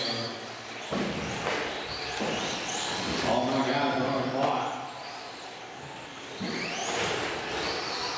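Electric RC short-course trucks (Traxxas Slash, stock class) racing on indoor carpet, their motors whining up and down in pitch as they accelerate and brake, mixed with a voice over a loudspeaker in a large echoing hall.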